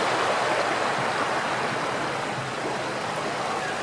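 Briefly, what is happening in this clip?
Sea water washing on the shore.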